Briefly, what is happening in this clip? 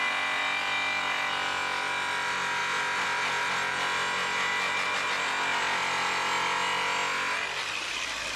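DeWalt variable-speed rotary polisher with an airway cutting buff running against a metal wheel: a steady, high, whining hum during the cutting stage of polishing.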